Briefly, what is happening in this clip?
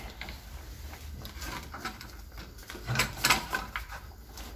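A few faint knocks and scuffs in a quiet, small room over a low steady rumble.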